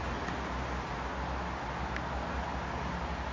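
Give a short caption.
Steady outdoor background noise, a low rumble with hiss, with no distinct events.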